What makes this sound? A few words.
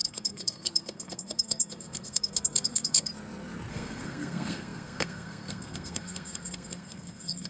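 fuel primer pump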